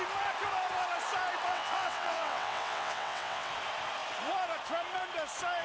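Excited hockey play-by-play commentary, the voice raised high in pitch, over steady arena crowd noise.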